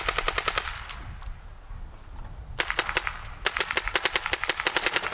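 Paintball markers firing in rapid strings, about ten shots a second, with a pause of about two seconds half a second in before the rapid firing resumes.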